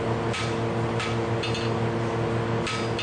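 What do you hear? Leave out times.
Hammer blows on a red-hot steel bar being drawn out.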